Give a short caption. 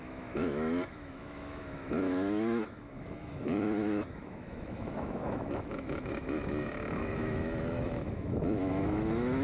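Dirt bike engine being ridden, revving up and easing off again and again as the throttle is opened and closed.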